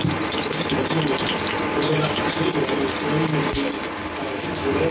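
Hot oil sizzling and crackling in a steel saucepan as whole spice seeds fry in it for a tadka. A sharp knock comes right at the start.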